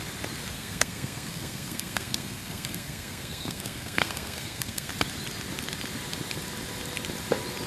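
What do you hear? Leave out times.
Wood campfire crackling: irregular sharp pops and snaps of burning wood over a faint steady hiss.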